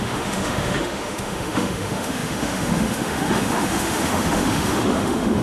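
Model T Ford rail car's engine running as the car approaches along the track, growing louder as it draws alongside.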